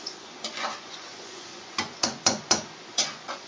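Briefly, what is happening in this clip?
Besan godre (gram-flour dough pieces) deep-frying in hot oil with a steady sizzle, while a long metal spoon stirs them.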